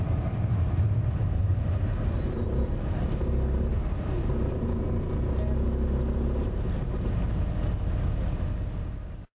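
Cabin ride sound of a 2010 MCI D4500CT coach under way: its Cummins ISM diesel engine and road noise make a steady low rumble. It fades slightly and then cuts off suddenly near the end.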